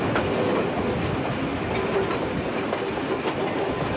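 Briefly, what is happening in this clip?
Brill Model 75 railcar running along the track, heard from on board: a steady rumble of the railcar and its wheels on the rails.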